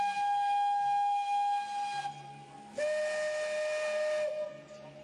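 Steam locomotive whistle sounding two long blasts. The first lasts about two and a half seconds; after a short pause, the second lasts about a second and a half and is lower in pitch.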